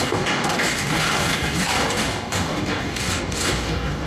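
Metal shopping cart rattling and clicking as it is pushed along a hard store floor, with two louder rattles near the middle.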